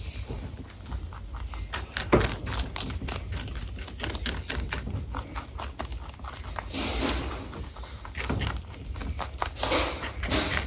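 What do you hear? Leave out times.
Two baby rabbits chewing cabbage leaves: faint, rapid crunching clicks of nibbling, with a few louder tearing bites now and then.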